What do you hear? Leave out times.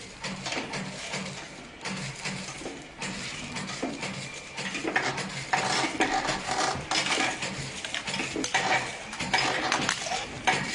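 Automatic sachet dispensing machine running: a continuous run of sharp mechanical clicks and metallic clatter as it cuts sachets off the roll and feeds them onto jars passing on a conveyor, over a steady low hum.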